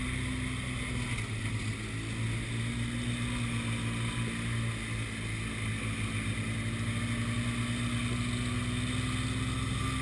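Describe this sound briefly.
Side-by-side UTV engine running steadily while driving on a dirt track, heard from inside the open cab.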